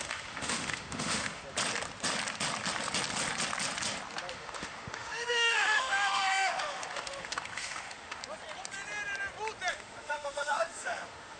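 Spectators clapping in a steady rhythm for the first few seconds, then voices calling out and cheering around the middle, with laughter near the end.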